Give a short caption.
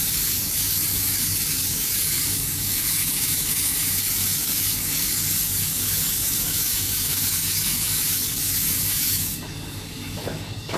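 Airbrush spraying paint with the regulator set to 15 psi.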